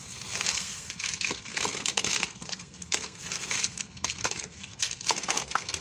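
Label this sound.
toy cars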